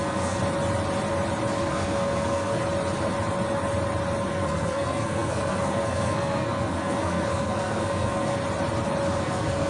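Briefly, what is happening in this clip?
Laser cutting machine running as its head cuts around printed patches on fabric: a steady mechanical whir with a constant hum.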